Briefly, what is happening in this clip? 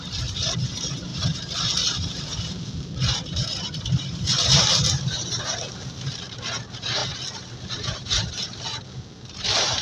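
Heavy rain on a moving car, heard from inside the cabin: rain pattering on the roof and windshield over the hiss of tyres on the flooded road, rising and falling in waves.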